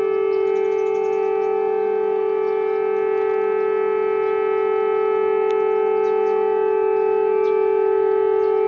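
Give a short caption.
Civil-defence air-raid siren sounding a long, steady tone.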